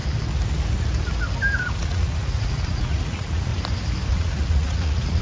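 Rain falling steadily, with strong wind rumbling on the microphone. One short chirp comes about a second in.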